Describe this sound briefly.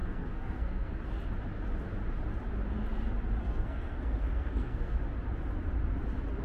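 Outdoor city street ambience: a steady deep rumble under an even background noise, with no distinct event standing out.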